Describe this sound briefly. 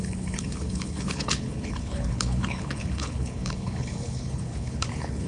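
Two cats crunching dry kibble, a run of short, irregular crisp crunches, over a low steady hum.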